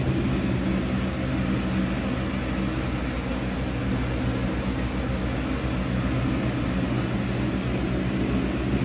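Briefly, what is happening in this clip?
Steady low hum over an even background noise, with no distinct events.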